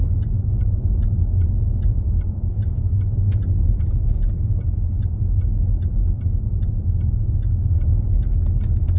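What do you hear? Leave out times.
Jaguar XK's V8 engine and road noise heard from inside the cabin while driving: a steady low rumble.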